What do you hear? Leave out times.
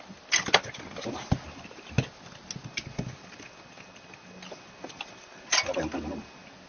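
Clicks, knocks and rattles of a circuit board being handled and turned in a plastic PCB-holder clamp.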